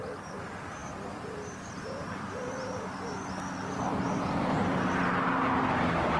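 Birds calling: low cooing notes and high thin chirps. Over the last few seconds a rush of noise swells up and becomes the loudest sound.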